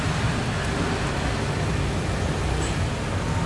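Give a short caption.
Steady low rumble of road traffic.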